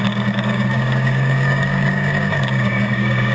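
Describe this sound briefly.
Motorcycle engine running hard at track speed with a passenger aboard.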